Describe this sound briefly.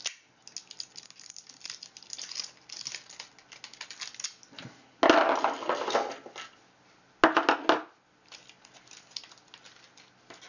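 Pliers working the spot-welded nickel strips off Sony US18650GR G5 lithium-ion cells: a steady string of small metallic clicks, scrapes and snaps.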